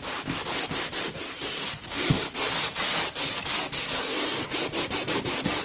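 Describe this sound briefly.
Hand sanding pad with sandpaper rubbed back and forth over drywall (sheetrock) in rapid, even strokes, pausing briefly a few times.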